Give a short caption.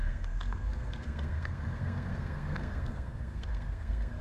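A Volvo VNL860 semi-truck heard from inside the cab while driving on wet roads.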